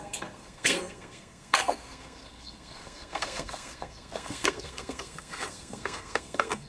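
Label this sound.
water pouring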